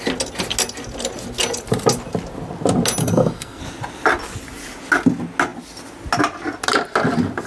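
Braided metal water hoses and their metal fittings being handled and connected: irregular clinks, clicks and light knocks.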